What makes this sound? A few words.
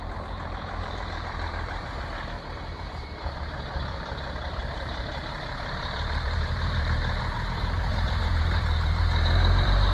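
truck engine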